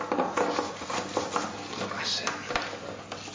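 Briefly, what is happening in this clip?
Butter in its foil wrapper and fingers rubbing and scraping around the inside of a metal non-stick springform cake tin, with irregular small clicks and knocks of the tin being handled, as the tin is greased.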